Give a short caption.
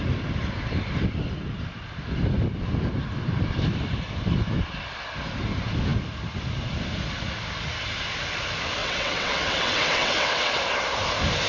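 GWR Collett 0-6-0 steam locomotive No. 3205 working a passenger train toward and past the listener.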